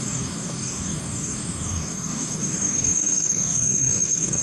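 Forest insects calling in steady high-pitched tones, a further tone joining about two seconds in, over a low steady rumble.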